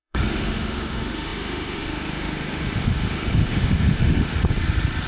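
Motor vehicle engine running steadily with a low hum. From about three seconds in, wind buffets the microphone.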